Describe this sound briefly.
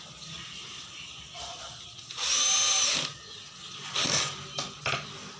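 Green cordless drill driving a drywall screw into a plywood panel.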